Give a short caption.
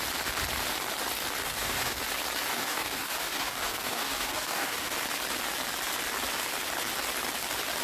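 Rain falling steadily on tropical foliage and a wet paved path, with many separate drop hits close by.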